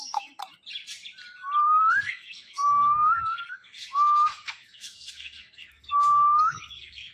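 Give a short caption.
Ringneck parrots chirping and squawking, with a series of about ten short whistled calls that each slide sharply upward.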